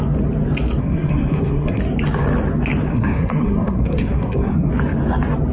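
A person chewing a mouthful of food close to the microphone, with irregular small clicks and smacks of the mouth.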